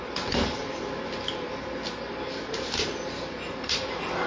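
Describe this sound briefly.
A few sharp knocks and clicks of kitchen utensils and pans being handled.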